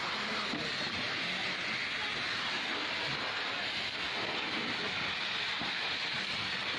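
Steady loud hiss and rush of water jetting from a fire hose nozzle.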